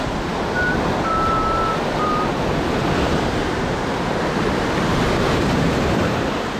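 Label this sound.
ocean surf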